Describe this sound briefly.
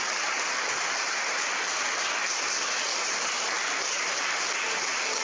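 Wedding guests applauding the newly married couple.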